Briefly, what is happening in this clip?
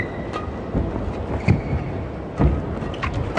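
Badminton doubles rally.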